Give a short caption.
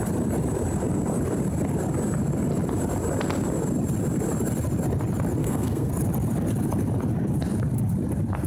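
Steady rumble of a vehicle driving at speed, with wind buffeting the microphone; a faint high whine sits above it for stretches.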